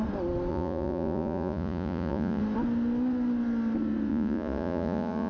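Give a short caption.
Kawasaki Z900's inline-four engine pulling hard under acceleration.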